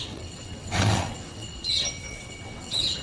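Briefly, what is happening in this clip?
Cowshed sounds during hand milking.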